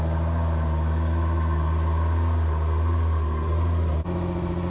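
Nissan GT-R's twin-turbo V6 idling steadily through an Armytrix valved exhaust with its valves closed. The tone changes abruptly about four seconds in.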